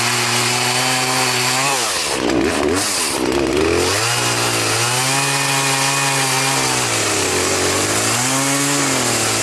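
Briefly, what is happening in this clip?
Poulan Pro PP4218A 42cc two-stroke chainsaw revving up and cutting through a log, the engine holding a steady pitch under load.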